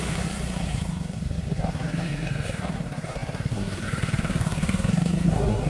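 A small engine running close by with a steady low pulse, growing louder near the end, with people talking in the background.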